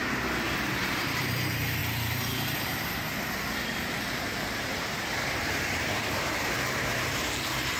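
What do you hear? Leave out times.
Traffic on a busy city road: motorbikes and cars passing.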